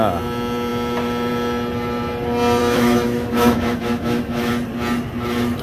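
Blower motor of a rooftop package AC unit running with a steady electric hum as it drives the belt-driven blower, a motor the technician judges to be weak. About two and a half seconds in, the hum grows louder and an uneven pulsing noise joins it.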